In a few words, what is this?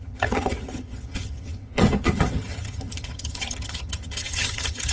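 card pack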